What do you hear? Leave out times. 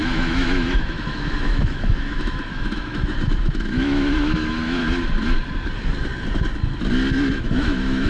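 Enduro dirt bike engine ridden hard, revving up and falling back over and over as the throttle is worked, with scattered knocks and clatter from the bike.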